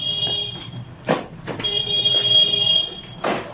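Packing tape being pulled off a cardboard parcel, giving two high, steady screeches, about a second and a second and a half long, with short rasps of tape and cardboard between and after them.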